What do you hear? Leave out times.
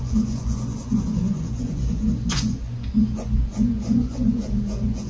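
Mechanical pencil shading on sketchbook paper: faint, repeated scratching strokes of graphite as a dark area is filled in.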